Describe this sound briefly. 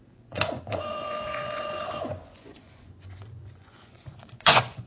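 Rollo direct thermal label printer running a test print after its print head was cleaned.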